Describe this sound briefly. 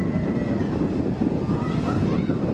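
Steady wind rumbling over the microphone as a rocket-ship ride carries the camera round at speed.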